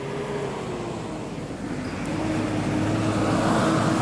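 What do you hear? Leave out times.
Road traffic.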